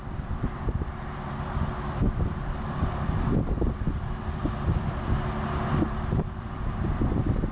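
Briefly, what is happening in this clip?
Robinson R44 helicopter running at idle on the ground with its rotors turning: a steady engine and rotor hum, with a gusty low rumble of wind on the microphone.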